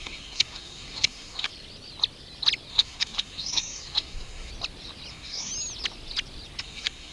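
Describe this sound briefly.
Long-legged buzzard chicks giving many short, high peeping calls while being fed at the nest, with scattered light clicks.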